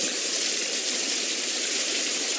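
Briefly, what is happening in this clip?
Rushing water of a swollen, flooded river pouring fast over boulders: a loud, steady hiss with no let-up.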